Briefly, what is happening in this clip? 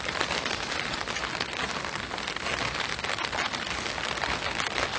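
Steady spring rain falling, an even hiss made of many fine drops.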